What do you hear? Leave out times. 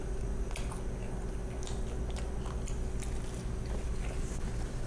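A person chewing food with the mouth closed, close to the microphone, with a few soft mouth clicks scattered through it.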